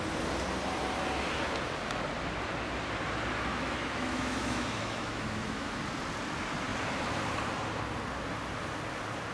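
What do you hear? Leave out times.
Road traffic going by on a street: several vehicles pass one after another, each swelling up and fading away.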